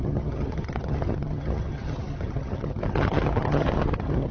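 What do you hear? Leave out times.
Wind buffeting a handheld phone's microphone on a fast downhill bicycle descent: a loud, unsteady rumble.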